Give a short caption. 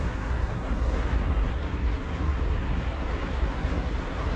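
Wind rushing over the microphone of a moving bicycle, a steady low rumble, with city traffic around it.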